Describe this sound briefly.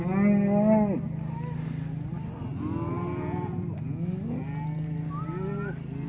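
A herd of beef cows and calves mooing over and over, the calls of different pitches often overlapping, over a steady low drone.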